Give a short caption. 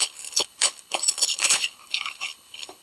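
Tarot cards being shuffled and handled, with cards slid out and laid down: a quick run of short snaps and rustles.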